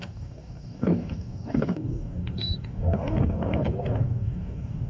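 Boat's electric trolling motor running, a steady low hum that comes in about one and a half seconds in while the boat creeps forward. Two sharp knocks come before it, one at the start and one about a second in.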